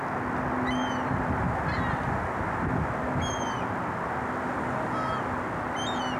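Small birds giving short, high chirps about six times, spaced irregularly, over steady outdoor background noise with a faint low hum.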